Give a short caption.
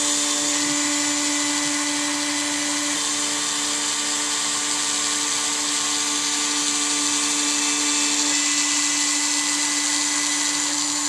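Micro CNC router spindle running steadily, a broken 60-degree bit etching shallow passes into plexiglass, with a constant whine over a hiss of cutting.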